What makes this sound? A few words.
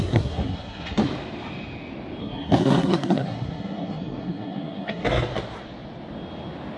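fireworks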